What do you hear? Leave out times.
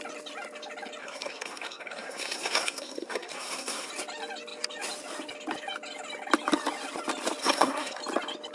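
Scratchy rustling and handling noises as cloth and plastic wrap are handled during a garbage disposal installation.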